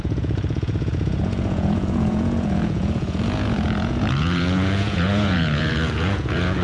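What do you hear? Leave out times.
Enduro dirt bike engines.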